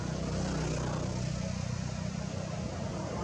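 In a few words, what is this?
vehicle engine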